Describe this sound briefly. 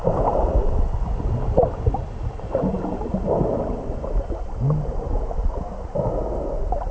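Muffled water noise picked up by an action camera held underwater.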